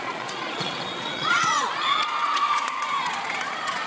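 Volleyball players and spectators shouting and cheering as a point is won: high-pitched shrieks break out about one and a half seconds in, followed by one long held yell, over the murmur of a large hall.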